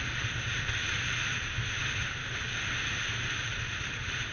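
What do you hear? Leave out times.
Bajaj Pulsar 200 NS motorcycle riding at a steady speed: the single-cylinder engine runs evenly under a constant rush of wind on the microphone.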